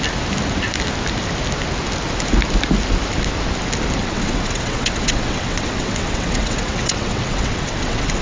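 Underwater ambience heard through a GoPro's waterproof housing over a rocky reef: a faint steady hiss with scattered sharp clicks and crackles, the loudest about half a second in and near the end, and a brief low rumble around two and a half seconds in.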